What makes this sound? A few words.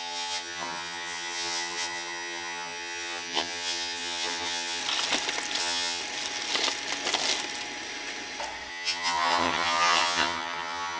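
gimbap machine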